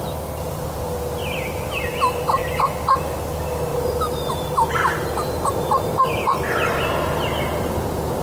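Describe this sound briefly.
Wild turkey yelping.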